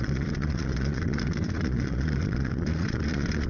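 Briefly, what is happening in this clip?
Steady running noise of a vehicle under way at a constant speed: a continuous low rumble with a rough hiss of wind on top.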